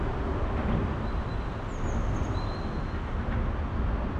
Bonn, Alemania - The Bridge
Recorded under the edge between concrete and metal parts of the brigde.